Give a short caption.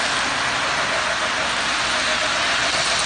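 Model steam locomotive and its train running on the layout's track: a steady whirring rumble of the motor and wheels on the rails.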